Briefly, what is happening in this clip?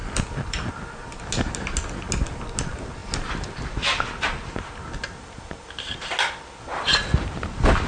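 Scattered light clicks and knocks of metal tools and parts being handled at a lathe's tool post.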